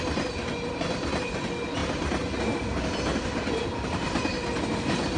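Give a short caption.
Diesel freight train passing close by.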